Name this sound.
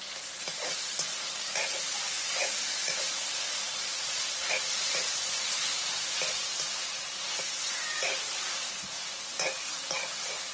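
frying food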